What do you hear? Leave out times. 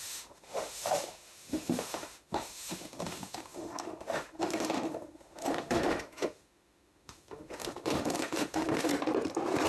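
Hands handling a cardboard toy box with a clear plastic window: rubbing, tapping and pressing on the plastic and cardboard in short irregular bouts with brief pauses between them.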